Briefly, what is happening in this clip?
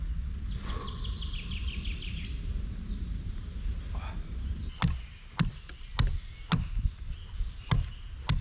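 An axe chopping wood, shaping points on wooden stakes.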